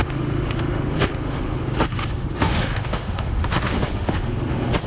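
Footsteps crunching and scraping on rough ice and slush, irregular sharp crunches, over a low steady hum that fades after about a second.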